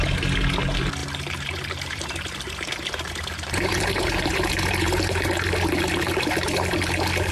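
Water from a bamboo fountain spout trickling and splashing steadily into a small pond. It is quieter at first and louder from about three and a half seconds in.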